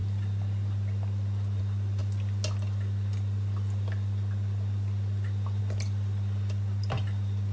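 A steady low hum, with faint wet clicks and taps as short mackerel are laid one by one into a plastic tub of salt water, and a slightly louder knock about six and a half seconds in.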